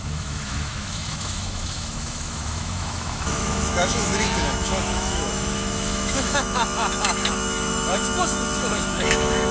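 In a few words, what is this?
car engine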